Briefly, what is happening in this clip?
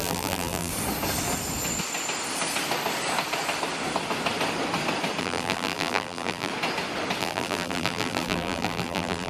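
Long freight train of loaded flat wagons rolling past close by, a steady loud clatter of wheels on the rails.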